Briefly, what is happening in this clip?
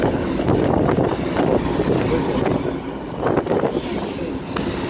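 A car driving along a wet road, with tyre and wind noise heard from inside the car. A few brief knocks stand out.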